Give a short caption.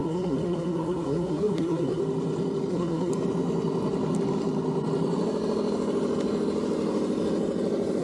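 Sense ESS Dual engine sound simulator on an Axial SCX6 RC crawler, its speaker playing a simulated engine running at low revs with a steady note.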